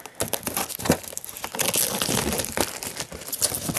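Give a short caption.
Plastic shrink wrap torn open and pulled off a cardboard board game box, crackling and crinkling.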